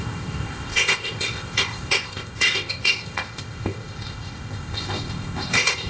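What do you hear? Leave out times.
Metal spatula clinking, tapping and scraping on a flat steel griddle (tawa) while egg kabab patties fry.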